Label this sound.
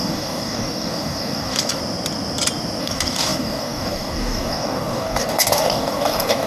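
frying sausages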